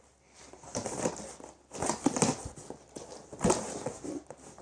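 Paper leaflets and a cardboard box being handled and rummaged through: rustling and scraping in several bursts, the loudest about two and three and a half seconds in.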